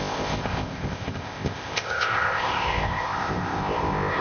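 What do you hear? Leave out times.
Wind buffeting the microphone, with a departing train rumbling underneath.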